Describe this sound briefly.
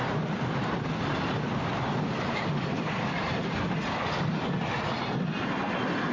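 Loaded container wagons of a long freight train rolling past at speed, their wheels clacking over the rail joints in a rapid, steady rhythm.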